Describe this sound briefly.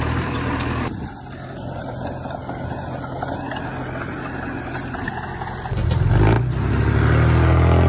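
Diesel engine of heavy earthmoving machinery running steadily.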